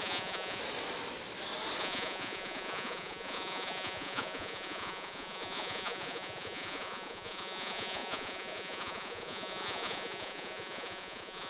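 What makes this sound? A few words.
rowing machine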